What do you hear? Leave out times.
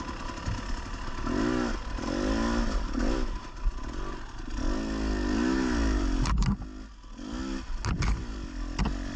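Husqvarna TE 300 two-stroke dirt bike engine, heard from the rider's seat, revving up and down over and over as the throttle is worked along tight singletrack.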